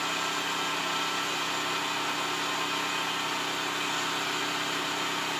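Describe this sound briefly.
Yanmar YT333 tractor's diesel engine idling steadily, heard from inside the cab.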